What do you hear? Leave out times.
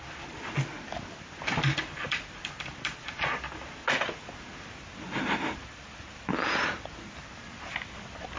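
Irregular clicks and knocks on a wooden cabinet as the small plastic caps covering its screws are pushed and pawed at by a cat.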